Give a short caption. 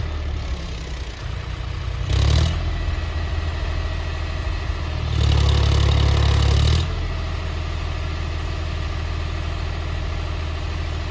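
John Deere tractor's diesel engine running steadily under load while pulling a tillage implement through the soil.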